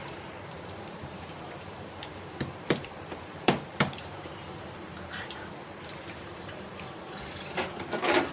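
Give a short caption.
Hot oil sizzling steadily in a kadhai as battered chicken-and-vegetable starters deep-fry.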